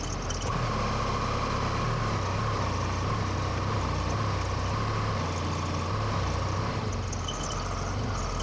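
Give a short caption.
Telehandler engine running steadily with a constant low hum while its forks are drawn out from the top of the stood-up wall form.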